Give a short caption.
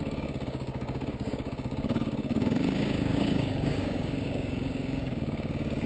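KTM enduro dirt bike engine running under load and revving up and down as the bike is ridden over rough trail.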